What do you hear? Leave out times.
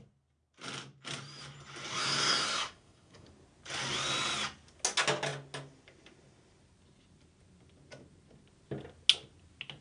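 Cordless drill/driver running in two short bursts, each spinning up and winding back down, as it works fasteners loose on the battery pack. Several sharp metallic clicks follow.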